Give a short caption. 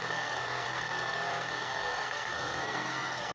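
Ossel P431 corded jigsaw cutting through a 1.5-inch-thick board of medium-hard wood.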